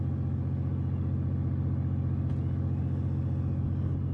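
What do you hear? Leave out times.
A fishing boat's engine running steadily: a constant low drone that holds the same level throughout.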